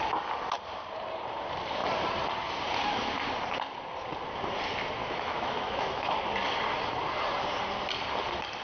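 Ice hockey play: skate blades scraping and carving on the ice, with sharp clacks of sticks and puck (two within the first second) and a background of shouting voices.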